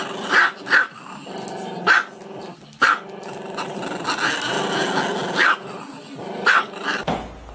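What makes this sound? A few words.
dog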